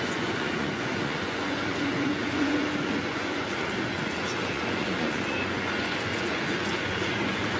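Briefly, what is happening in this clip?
Train of vintage railway carriages and a goods van rolling past on the rails, a steady rumble of wheels on track with some clicking.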